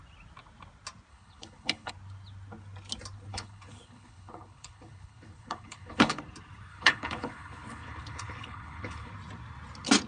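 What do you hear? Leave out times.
Hand tools clinking and clanking on metal as a wrench works the mounting bolts of a tractor's air-conditioning compressor: scattered sharp clicks.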